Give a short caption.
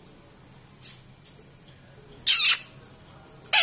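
Indian ringneck parakeet calling.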